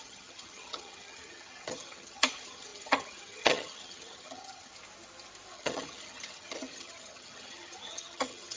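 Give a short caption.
Fish balls frying in oil in a small stainless steel saucepan, with a light sizzle. A metal slotted skimmer clinks sharply against the pan as the balls are turned and lifted.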